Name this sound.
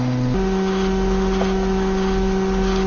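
electrical hum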